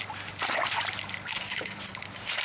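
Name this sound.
fish splashing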